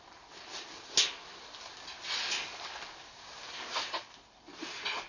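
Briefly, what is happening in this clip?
Unpacking noises: bubble wrap and cardboard rustling and a padded bag scraping as it is handled on a table, in several short bursts.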